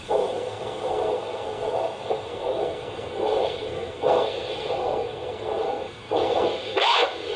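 Handheld Doppler ultrasound unit playing the brachial artery pulse of a patient with a left ventricular assist device through its speaker: a subdued, alternating whooshing over static hiss, about two pulses a second. A louder scratchy burst comes about seven seconds in.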